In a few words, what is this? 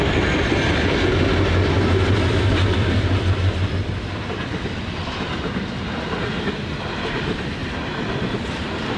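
freight train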